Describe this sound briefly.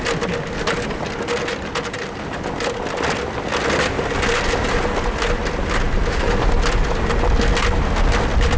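Vehicle driving over a rough, rutted dirt road: tyres crunching on dirt and gravel, the body knocking and rattling over the bumps, with a steady hum beneath.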